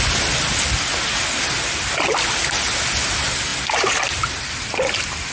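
Shallow water splashing as a hooked fish thrashes at the bank's edge and is grabbed by hand: several short splashes, the strongest about three and a half seconds in, over a steady background hiss.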